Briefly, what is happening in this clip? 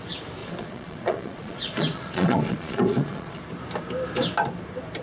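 A large 68-pin wiring plug being worked onto an ECU's socket.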